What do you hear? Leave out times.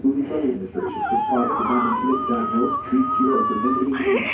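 Talking.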